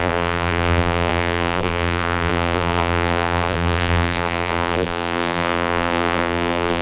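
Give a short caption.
Rushing, churning river water as a canoe runs big-water waves, with wind buffeting the microphone.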